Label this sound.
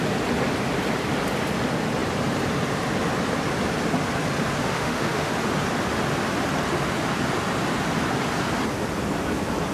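frying oil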